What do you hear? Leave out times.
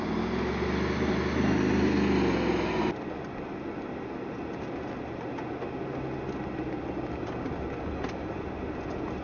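Mercedes-Benz G-Class engine revving and easing off while the SUV climbs and descends steep dirt slopes, its pitch rising and falling.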